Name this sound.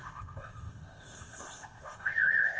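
whistle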